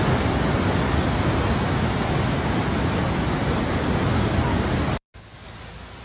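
Steady, loud rush of a flash-flood torrent churning through a drainage channel. It cuts off abruptly a little over four and a half seconds in, and a quieter hiss of heavy rain on a flooded street takes over.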